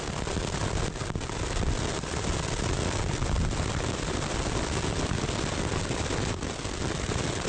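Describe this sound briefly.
Chrysanthemum ground fountain firework burning: a steady, loud rushing hiss of spraying sparks with a few sharper cracks.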